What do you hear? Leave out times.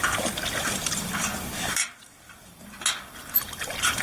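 Hooked trout splashing at the surface beside the dock as it is landed by hand: a series of short, irregular splashes over a low steady rumble.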